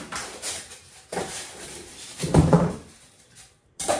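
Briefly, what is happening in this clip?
Packing being pulled out of a cardboard box: styrofoam inserts scraping free and being tossed aside.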